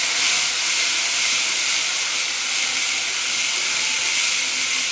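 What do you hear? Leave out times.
Ground green chili paste sizzling in hot oil in a frying pan, a steady hiss that eases a little over time.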